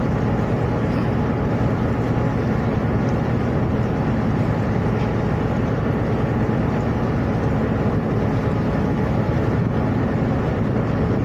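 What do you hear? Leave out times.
Steady low rumble of a ship's engines and machinery heard from on deck, an even hum with no change in level.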